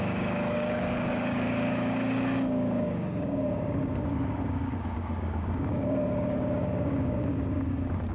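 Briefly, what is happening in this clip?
Car engine heard from inside the cabin, pulling under throttle.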